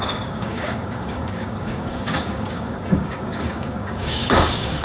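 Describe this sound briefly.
Boxing gloves striking a heavy punching bag.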